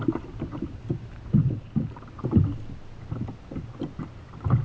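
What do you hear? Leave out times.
Choppy sea slapping against the plastic hull of a Feel Free Lure 13.5 fishing kayak: an irregular run of low thuds and splashes.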